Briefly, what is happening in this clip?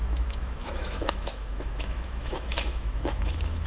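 Close-miked chewing and biting of a cooked baby octopus: a continual run of wet clicks and crunches.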